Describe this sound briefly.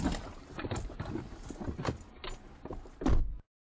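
Car cabin noise picked up by a dashcam while driving on a wet road: a steady road hiss with irregular knocks and clicks.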